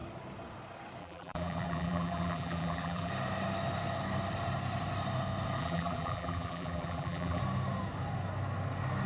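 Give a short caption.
Diesel engines running under load.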